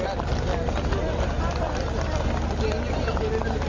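Several people talking at once in a busy crowd, with a steady low rumble underneath.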